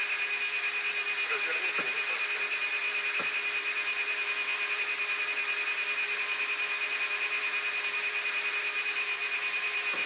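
Cockpit voice recorder background from a Yak-42D: a steady hiss carrying a constant high whine and a lower steady hum, pulsing slightly and evenly. A few faint knocks come about two, three and a half and ten seconds in.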